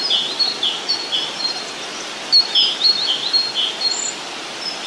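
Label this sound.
bird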